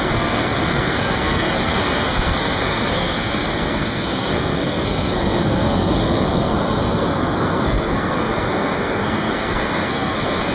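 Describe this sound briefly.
Atlantic Ocean surf breaking and washing up a sandy beach.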